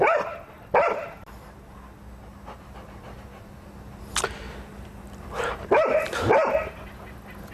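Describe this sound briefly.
A dog barking repeatedly in short barks.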